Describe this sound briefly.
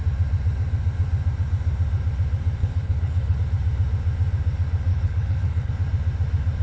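Diesel locomotive engine idling, a steady low throb with a fast even pulse that does not change.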